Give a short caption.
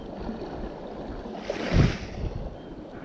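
Wind buffeting the microphone over the sea washing against the rocks.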